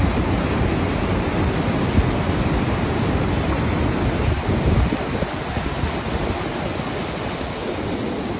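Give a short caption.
Rushing white water pouring over a dam spillway and fish ladder, a steady roar, with wind buffeting the microphone.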